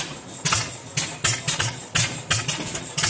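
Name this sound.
stationary engine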